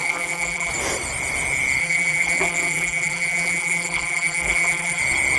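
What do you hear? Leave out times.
Night chorus of crickets and other insects: one steady high trill with rapid rhythmic chirping above it, and frogs calling low underneath in a repeating pattern.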